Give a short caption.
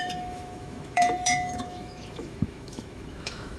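A metal spoon clinking against a china soup plate as soup is eaten.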